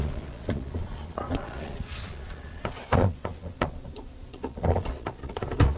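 Scattered light clicks and knocks of a dishwasher power cord being handled and its plug pushed into a wall outlet, the loudest about three seconds in.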